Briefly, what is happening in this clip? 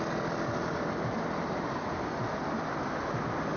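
Road traffic on a busy multi-lane city street: a steady mix of car engines and tyre noise, swelling a little now and then as vehicles pass.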